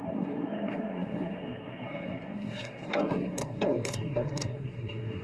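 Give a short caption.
Socket ratchet clicking in repeated short strokes as a 9/16 in nut is run onto the bottom pivot shaft of an MGB's brake and clutch pedal assembly.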